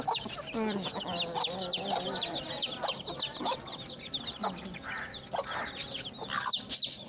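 A brood of young chicks peeping constantly in many short, high, falling chirps. Their mother, an aseel hen, clucks low among them, most clearly from about a half to two seconds in.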